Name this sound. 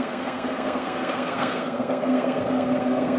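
engine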